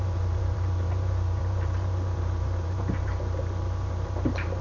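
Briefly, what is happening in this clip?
A man gulping wine straight from a small bottle.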